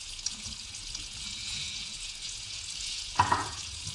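Chicken pieces sizzling in an uncovered frying pan over a gas flame, a steady high hiss. The cooking liquid has all dried off, so the meat is frying in the pan.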